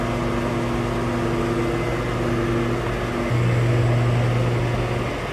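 Steady low electrical hum of a large indoor hall, a low drone with fainter higher overtones, swelling louder for a second or two about three and a half seconds in.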